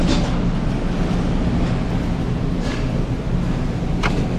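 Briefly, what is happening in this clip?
Steady low drone of the ferry's engines carried through the ship, with scattered light clinks and clatter of dishes and utensils from the cafeteria counter.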